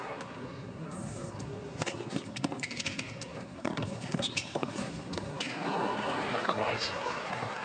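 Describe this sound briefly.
Tennis ball and racket impacts on a hard court.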